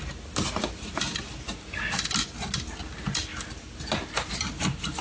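Irregular light clicks and rustles of stiff insulated wires being bent and pushed back into an electrical wall box by hand.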